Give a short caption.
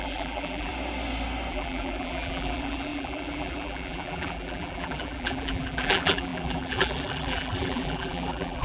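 Diesel engine of a JCB tracked excavator running steadily under load.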